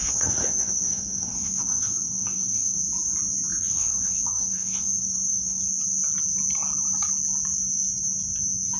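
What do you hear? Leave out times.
Crickets trilling steadily at a high pitch, with scattered faint clicks and smacks from an American Pit Bull puppy chewing raw food close by.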